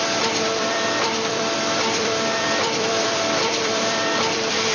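Ultra-high-pressure waterjet intensifier pump running: a steady hiss and hum whose tone changes about every second, with a faint click about every one and a half seconds as the stroke reverses.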